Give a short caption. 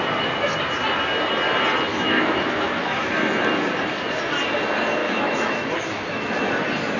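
Spectators' chatter mixed with a steady roar, under a faint high whine that slowly sinks in pitch across the whole stretch.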